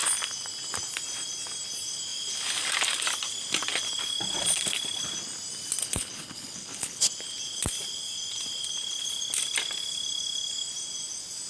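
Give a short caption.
Night insects, crickets among them, chirring steadily in a high chorus.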